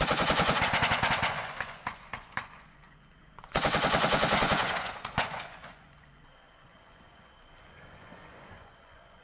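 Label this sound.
machine gun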